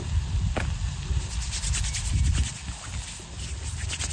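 Rubbing and rustling handling sounds with a few scattered light clicks, over an uneven low rumble.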